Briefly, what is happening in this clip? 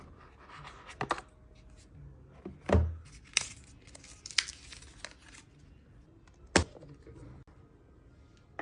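Hands handling smartphone packaging and a phone case: crinkling and rustling with scattered clicks and knocks of cardboard and plastic.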